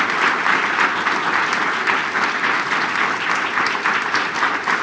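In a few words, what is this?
applause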